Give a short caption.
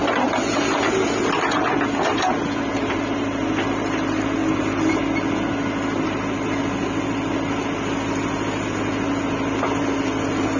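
JCB 3DX backhoe loader's diesel engine running steadily under load.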